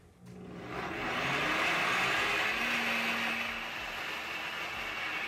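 Countertop blender motor starting up about half a second in and then running steadily at full speed, blending a thick batter.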